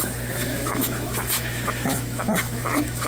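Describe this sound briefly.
Young Landseer Newfoundland puppies giving a series of faint, short whimpers and squeaks, with a few soft clicks between them.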